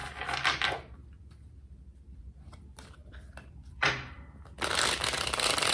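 A deck of tarot cards being shuffled by hand, a rustling that comes in bursts: about a second at the start and again for over a second from about four and a half seconds in. About three and a half seconds in there is a single sharp snap of the cards, the loudest sound.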